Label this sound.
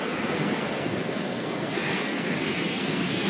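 ocean waves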